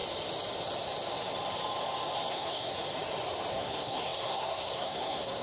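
Hair dryer running steadily, an even rush of blown air with a faint steady whine.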